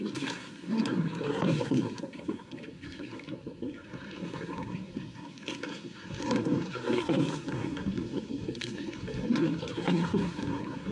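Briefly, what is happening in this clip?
Small rowing boat being rowed.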